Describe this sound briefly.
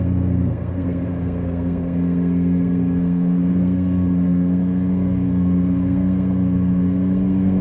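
Yamaha Tracer 9's 890 cc CP3 inline-three engine running at a steady cruise, heard raw from the bike.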